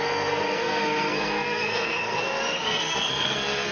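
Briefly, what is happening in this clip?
3D-printed regenerative (side-channel) compressor driven by a small electric motor, spinning up.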